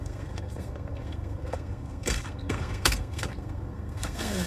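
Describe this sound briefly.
A few sharp clicks and light rustling as takeout packaging and a plastic utensil are handled, over a steady low hum.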